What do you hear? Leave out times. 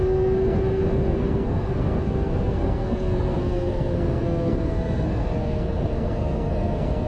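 Yamaha R6's inline-four engine with an Akrapovič exhaust, heard from the moving bike at highway speed.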